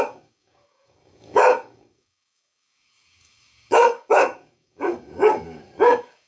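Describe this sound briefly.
Local-breed dog barking in short, sharp barks, often in pairs.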